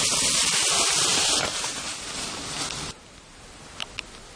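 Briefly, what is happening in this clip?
Mountain bike tyres rolling over a trail of dry fallen leaves.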